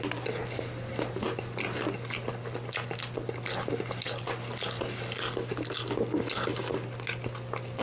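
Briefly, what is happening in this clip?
Close-miked eating of a layered chocolate cake: chewing and crunching in short irregular mouthfuls, with spoon sounds as he digs into the cake. A steady low hum runs underneath.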